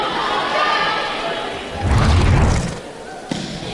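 A single heavy thud about two seconds in, a volleyball landing on the court floor, over faint arena background noise.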